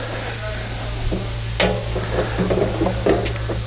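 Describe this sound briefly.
A plastic water heater access door on a travel trailer's side being unlatched and opened: a few light clicks and knocks over a steady low hum.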